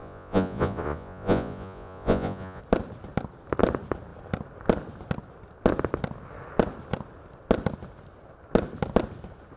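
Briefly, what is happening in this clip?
A 20 mm, 36-shot consumer fireworks cake firing shot after shot.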